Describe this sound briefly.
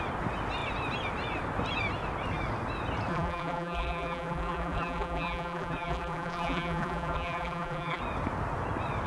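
Birds calling.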